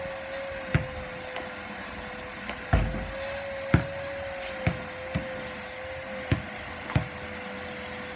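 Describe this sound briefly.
A vacuum cleaner running steadily with a constant whine, over a basketball bouncing on the pavement and hitting the hoop: about a dozen thumps and bangs at uneven intervals, three of them heavier.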